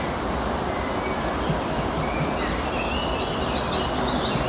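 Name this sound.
bird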